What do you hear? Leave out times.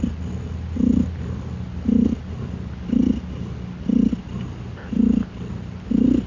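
Nursing mother cat purring softly.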